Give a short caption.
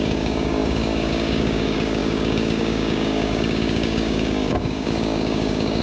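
Stihl chainsaw running and cutting through a wood block, held at a steady high speed for long stretches.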